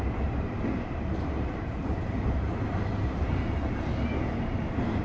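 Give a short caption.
JR West 103 series electric train running along the line, heard from the cab as a steady low rumble of wheels and running gear.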